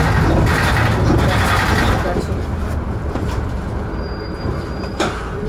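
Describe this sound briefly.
Cabin noise of an articulated Mercedes-Benz Citaro G bus rolling downhill.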